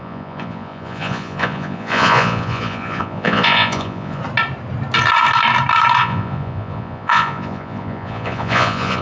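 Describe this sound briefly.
White slate pencils clinking and clattering against each other and a terracotta clay bowl as they are tipped from their boxes and stirred by hand.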